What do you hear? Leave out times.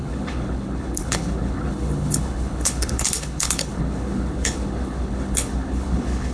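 Plastic film wrapper of a roll of breakfast sausage crinkling and clicking as fingers pick and pull it open.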